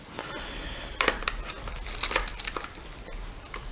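Hands handling items in a zippered fabric pencil case: irregular crinkling and rustling with scattered light clicks.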